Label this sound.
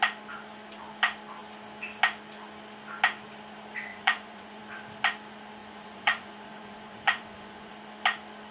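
pedestrian signal ticker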